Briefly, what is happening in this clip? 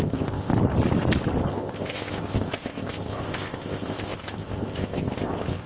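Wind noise on the microphone over water lapping against a small boat, with scattered light knocks.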